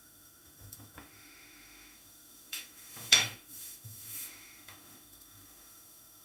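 Frying pan on a gas hob knocking and clattering: a few light clicks and one sharp, loud metallic knock a little under three and a half seconds in.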